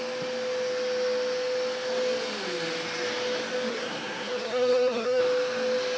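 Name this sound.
vacuum cleaner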